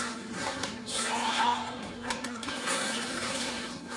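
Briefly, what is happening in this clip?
Steady low hum with an even rushing noise over it and a few faint knocks.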